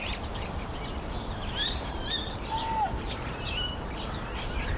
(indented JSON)
{
  "title": "Poznan, Piatkowo distrtict, Chrobrego housing estate - a tree possessed by birds",
  "date": "2012-09-21 12:43:00",
  "description": "quite surprised to hear such variety of bird chirps in the middle of the city around cars, apartment buildings and ambulance alarms",
  "latitude": "52.45",
  "longitude": "16.92",
  "altitude": "93",
  "timezone": "Europe/Warsaw"
}